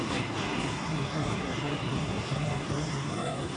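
Ginza Line subway train running, a steady rumble with no change in level.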